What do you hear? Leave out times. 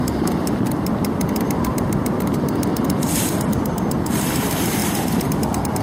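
Steady wind and water noise from a small boat on open water.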